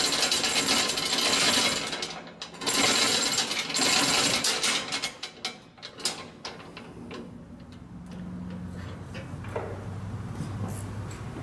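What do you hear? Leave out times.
A motor-driven machine or power tool running loud and steady with a high whine.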